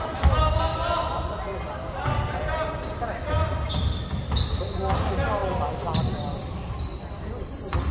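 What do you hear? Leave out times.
Indoor basketball game: a ball bouncing on a hardwood gym floor while players and spectators call out, all echoing in a large gymnasium.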